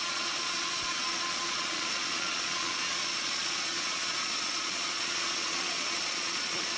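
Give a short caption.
Sawmill band saw machinery running steadily, an even mechanical hum and whine that does not change.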